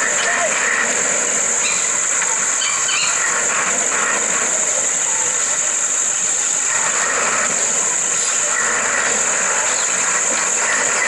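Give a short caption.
Steady high-pitched drone of insects.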